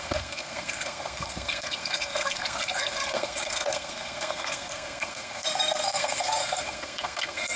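About six sharp clicks and knocks of tableware: a hot sauce bottle being handled over a bowl and a spoon against the bowl. There are two near the start, two around three and a half seconds in, and two close together near the end.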